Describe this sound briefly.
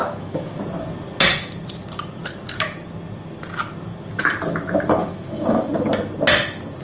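Scattered knocks and taps of handling a plastic mixing bowl as cream and eggs go into it.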